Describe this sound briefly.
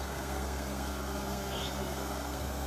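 Diesel engine of a CAT 320 hydraulic excavator running steadily while its arm and bucket work in mud, a low even hum.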